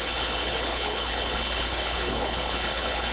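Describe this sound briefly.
Steady hum inside a stationary Taiwan Railway EMU700 electric commuter train standing at a station, with its onboard equipment running and no wheel or running noise.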